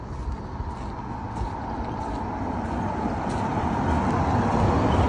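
A motor vehicle's engine running, steadily getting louder over the last few seconds.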